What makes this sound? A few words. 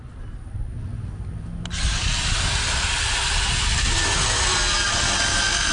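angle grinder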